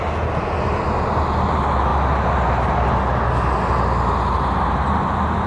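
A vehicle passing by: its tyre and engine noise swells to a peak in the middle and then fades.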